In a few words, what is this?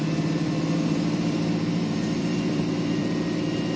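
bus engine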